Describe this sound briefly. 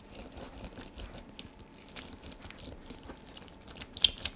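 Half a lemon being pressed and twisted on a ceramic juicer: wet, crackling squelches of the pulp and juice.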